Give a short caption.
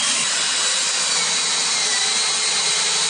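Handheld power drill starting up and running steadily, its twist drill boring into a block of wood.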